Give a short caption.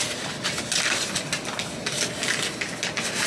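Paper rustling and crinkling in short, irregular bursts as a note is handled.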